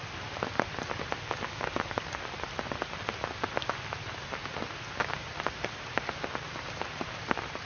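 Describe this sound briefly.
Steady rain: a constant hiss with many separate drops ticking sharply close by.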